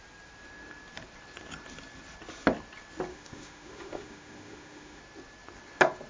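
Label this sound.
wood parts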